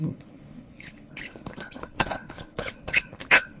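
A string of small irregular clicks and squeaks as a person handles a drinking cup after taking a drink of water.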